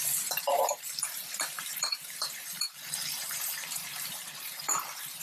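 Tomato purée poured from a plastic cup into a stainless steel pan of cooking chicken and vegetables. A run of light clicks and taps of the cup against the pan goes on for the first three seconds, then one sharp tap near the end.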